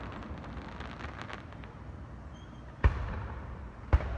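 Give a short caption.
Aerial fireworks shells bursting overhead: a string of sharp bangs, each trailing off in an echo.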